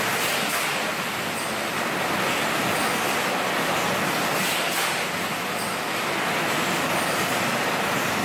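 High-pressure bottle washing machine (80 bar system) running: a loud, steady hiss of water jets and machinery, with a few brief sharper hisses over it.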